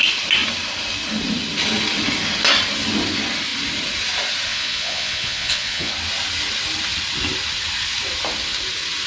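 Grated coconut being scraped off a steel plate into a steel kadai, with a few sharp metal-on-metal clinks as the plate knocks the pan, over a steady faint hiss.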